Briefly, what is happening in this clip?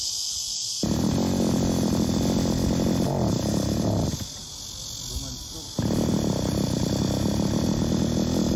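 Steady, high-pitched chirring of insects in summer grass.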